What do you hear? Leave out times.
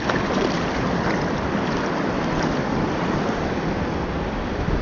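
River water rushing steadily around a wading angler.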